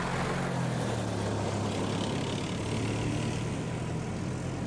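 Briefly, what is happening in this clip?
A freight train's hopper wagons roll past over the rails while a Western Cullen Hayes mechanical level-crossing bell rings in rapid, regular strikes.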